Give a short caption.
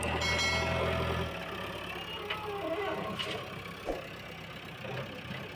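JCB backhoe loader's diesel engine running close by.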